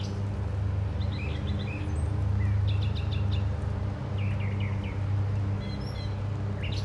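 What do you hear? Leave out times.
Outdoor birds calling in short, scattered chirps throughout, over a steady low hum that runs the whole time.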